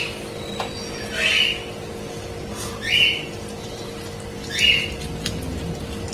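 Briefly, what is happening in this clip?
A small bird calling.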